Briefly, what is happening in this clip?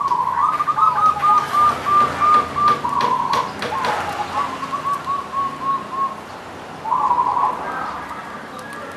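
Zebra dove (perkutut) singing.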